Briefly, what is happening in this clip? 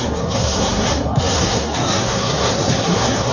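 Gloved fingers rubbing and smearing wet acrylic paint across a large stretched canvas, in continuous back-and-forth strokes that blend the black into the blue.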